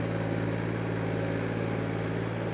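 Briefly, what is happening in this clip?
Tractor's diesel engine running steadily.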